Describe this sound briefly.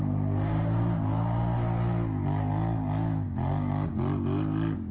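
ATV engine revving, its pitch rising and falling again and again under the throttle.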